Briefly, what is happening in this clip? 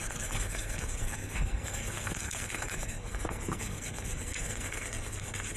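Sandpaper rubbing back and forth along a screwdriver handle: faint scratchy strokes with scattered light clicks.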